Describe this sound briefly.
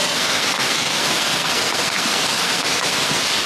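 Steady soft hiss of outdoor background ambience, with a few faint scattered ticks and clicks.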